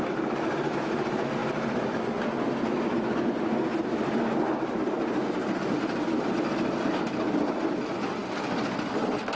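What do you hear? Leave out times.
Roll-forming machine for frameless arched hangars running, drawing a galvanized steel channel profile through its rollers and crimping it into a curved, corrugated arch panel.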